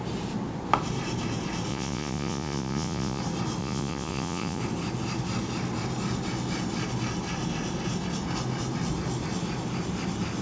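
Chalk rubbed on a chalkboard to shade in a small shape: faint and steady, with one sharp tick about a second in.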